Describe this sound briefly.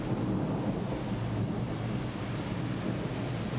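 Steady rain during a thunderstorm, with low thunder rumbling that swells and fades underneath.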